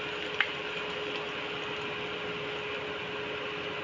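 Potatoes and tomatoes sizzling steadily as they fry in oil in a pan, over a steady low hum, with a single light tap about half a second in.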